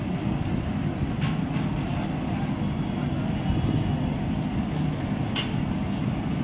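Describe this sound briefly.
Steady low rumble of busy street background noise.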